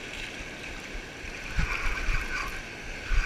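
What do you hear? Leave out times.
Spinning reel being cranked to wind in line, over a steady wash of surf. Several gusts of wind buffet the microphone with low rumbles.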